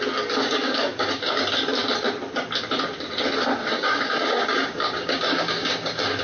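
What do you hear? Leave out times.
Foil-plastic LEGO Minifigures blind-bag packets crinkling and rustling continuously as a hand rummages through the box and squeezes them, feeling for which figure is inside.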